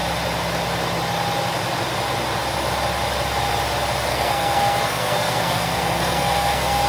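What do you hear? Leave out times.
KiHa 120 diesel railcar's engine running as it stands at the platform, a steady low growl. A thin high tone comes and goes over it.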